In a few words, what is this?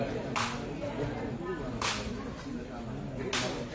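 takraw ball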